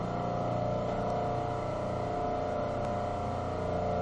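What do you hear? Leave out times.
A steady machine-like hum made of several constant tones.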